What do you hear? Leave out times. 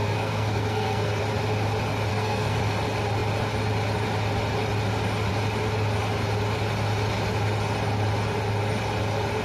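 Engines of road paving machinery running in a steady low drone.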